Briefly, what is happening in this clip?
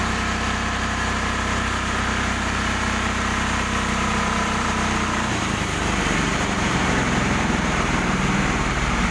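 Portable band sawmill's small engine running steadily.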